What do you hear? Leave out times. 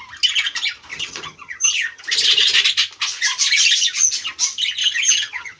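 A flock of budgerigars chattering, many short high chirps and squawks overlapping without a break.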